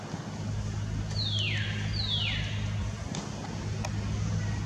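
Infant long-tailed macaque crying: two high, falling cries in quick succession, the distress calls of a baby monkey denied the nipple.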